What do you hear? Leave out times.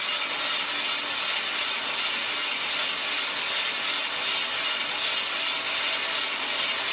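Starter motor cranking a 5.3 L LM7 iron-block V8 over steadily with its spark plugs out and no fuel, a continuous whir: the engine is being spun to prime the oil system and build oil pressure.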